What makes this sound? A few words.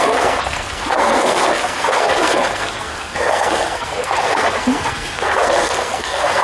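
stream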